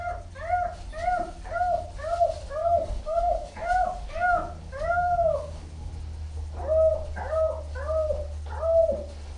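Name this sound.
puppy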